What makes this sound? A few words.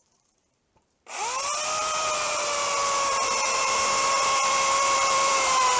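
electric chainsaw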